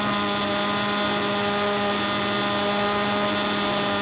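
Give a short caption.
Big Stick 60 RC model airplane's motor and propeller droning steadily in flight, heard through the onboard camera.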